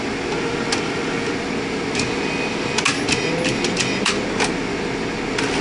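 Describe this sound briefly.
Epson PP-100II disc publisher's transfer mechanism moving a disc, with sharp clicks and clacks.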